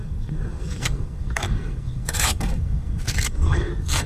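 Steel pointing trowel scraping and cutting lime mortar on a brick trowel: several short metal-on-mortar scrapes about a second apart.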